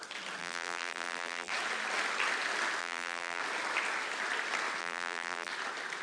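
Audience applauding: many people clapping, starting about half a second in, holding steady, then dying away near the end.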